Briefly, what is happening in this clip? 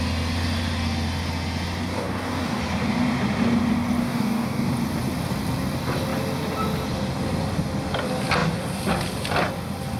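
Volvo 210 excavator's diesel engine running steadily under working load, with a higher whine coming and going as the boom moves.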